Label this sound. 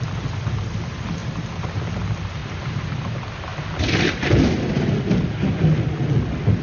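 thunderstorm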